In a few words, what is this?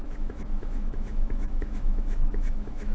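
pencil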